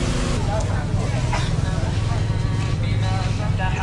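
A steady low engine hum runs throughout, under faint, scattered chatter of people nearby.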